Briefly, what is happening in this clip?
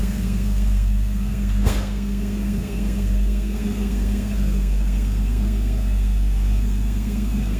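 A car engine idling steadily.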